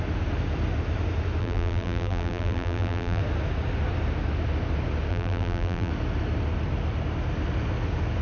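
3.6 diesel 4x4 pulling truck's engine running steadily at low speed, a loud even low drone with no revving.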